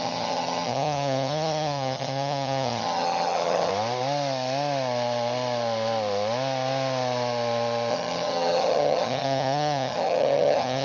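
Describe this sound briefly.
Two-stroke chainsaw cutting through pond ice.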